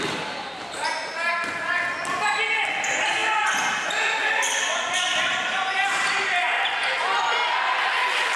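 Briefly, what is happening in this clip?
A basketball game: a ball bouncing on a hardwood court among players' and spectators' shouts and calls, echoing in a large hall.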